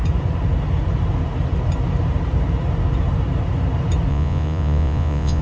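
Steady low mechanical rumble, like running machinery or an idling engine in the shop, with a few faint metallic clicks spread through it.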